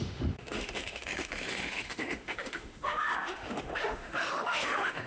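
A dog yipping and whining in several stretches with a wavering pitch, starting about three seconds in. Before that, rustling and knocking.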